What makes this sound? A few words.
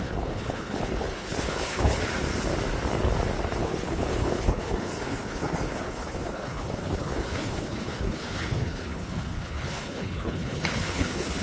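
ocean waves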